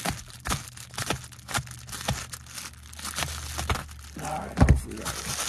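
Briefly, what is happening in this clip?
Bubble wrap and plastic packaging crinkling as it is cut and pulled open with a multitool blade, with many small snips and handling clicks.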